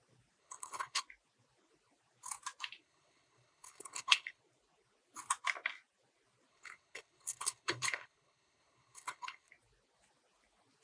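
Scissors snipping through coloured paper to cut out small triangles: short runs of two or three quick snips, roughly every second and a half.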